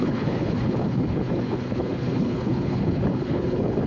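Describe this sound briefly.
Wind buffeting the microphone, with a steady engine hum underneath.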